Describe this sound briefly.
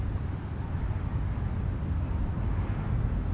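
Outdoor field ambience: a steady low rumble of wind, swelling a little late on, with faint, evenly pulsing insect chirps high above it.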